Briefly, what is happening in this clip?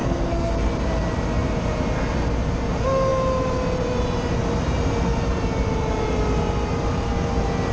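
Steady diesel engine and road noise inside a fire engine's cab on an emergency run, with a constant whine.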